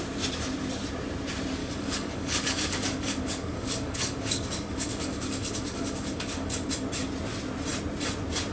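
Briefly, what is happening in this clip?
Knife blade scraping the scales off a salmon fillet on a plastic chopping board: a run of faint rasping strokes.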